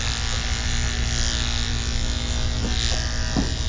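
Electric hair clippers buzzing steadily as they cut short hair at the side of a man's head.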